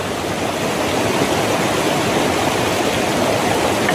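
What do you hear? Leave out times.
Shallow rocky stream rushing steadily over stones.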